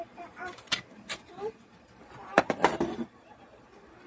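A few sharp clicks and clacks from a graphics card board and its metal backplate being handled, the loudest cluster a little before three seconds in, with faint voices in the background.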